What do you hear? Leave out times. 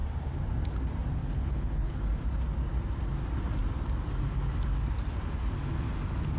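Steady low rumble of outdoor background noise.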